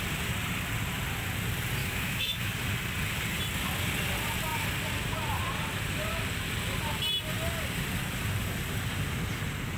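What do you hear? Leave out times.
Traffic jam of motorbikes and scooters: many small engines idling and creeping forward as a steady low rumble, with people's voices in the background and a couple of brief clicks.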